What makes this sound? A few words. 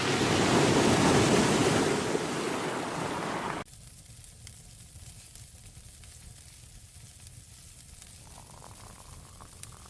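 surf, campfire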